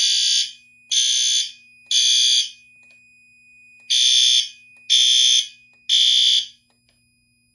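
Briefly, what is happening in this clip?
System Sensor L-series horn strobe, set on low volume, sounding in alarm in the temporal-3 evacuation pattern: three short high-pitched blasts, a pause.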